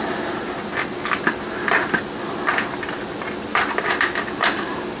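Serving spoon scraping and digging into a baked casserole in a disposable aluminium foil pan: a series of faint, short scrapes and clicks at irregular intervals.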